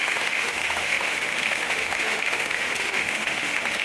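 Crowd applauding: a steady clatter of many hands clapping, with voices murmuring beneath.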